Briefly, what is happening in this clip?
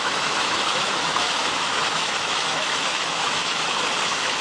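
Water from the Tyler Davidson Fountain's bronze jets and spouts falling and splashing steadily into its basin.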